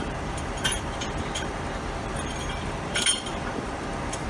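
Diesel locomotive engine idling with a steady low rumble, with short metallic clinks from the coupling gear between two locomotives, the loudest a little after three seconds in.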